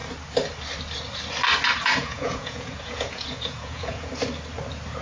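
Small clicks and rattles of hands twisting plastic wire nuts onto capacitor wire leads against a metal motor housing, with a quick run of three sharp clicks about one and a half seconds in.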